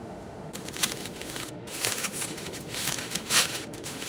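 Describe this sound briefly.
Handling sounds of food preparation over a steady background hiss.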